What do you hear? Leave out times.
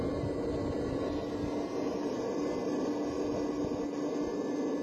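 Scale Liebherr R 970 SME RC hydraulic excavator running, its hydraulic pump giving a loud, steady hum as the arm digs in sand and the upper body swings.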